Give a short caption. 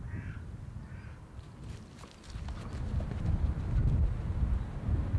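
Open-field ambience.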